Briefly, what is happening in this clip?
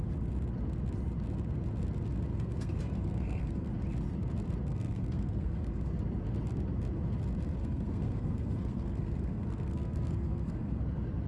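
Boeing 737-800 cabin noise: a steady low rumble of airflow and its CFM56-7B engines heard from inside the cabin, holding level without any change in thrust.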